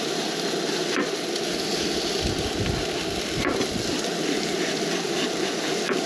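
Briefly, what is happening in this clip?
Food sizzling in a skillet on a camp stove, a steady hiss.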